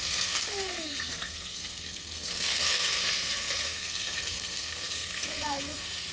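Chopped vegetables sizzling as they are tipped from a steel plate into hot oil in a steel pot. The sizzle swells just after the start and grows loudest about two and a half seconds in.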